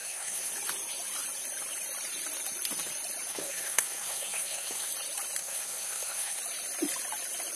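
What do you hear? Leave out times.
Shallow stream trickling steadily over stones.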